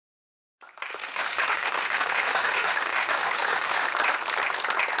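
An audience applauding, many hands clapping densely and evenly; it cuts in suddenly out of dead silence just under a second in.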